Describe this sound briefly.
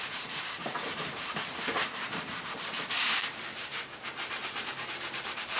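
A 0000 steel wool pad rubbing paste wax into the finish of a carved wooden chair frame.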